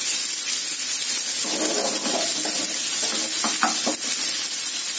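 Freshly added chopped onion sizzling as it fries in hot oil and ghee in a non-stick frying pan, stirred with a spatula, at the start of frying the onion until it browns.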